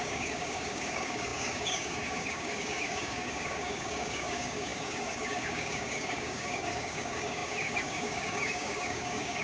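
A large flock of 18-day-old broiler chickens chirping and clucking all over the shed, many short high calls overlapping, over a steady mechanical hum.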